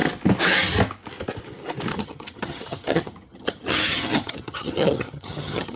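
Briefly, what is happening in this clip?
A cardboard Hot Wheels shipping case being opened and the carded cars inside handled: irregular rustling and scraping of cardboard and plastic packaging, with a few longer, louder scrapes.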